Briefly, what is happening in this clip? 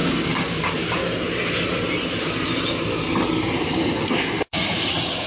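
Sany SY215C hydraulic excavator's diesel engine and hydraulics running steadily under load as it fells and uproots oil palms, with a few sharp cracks and knocks of palm trunks and fronds breaking.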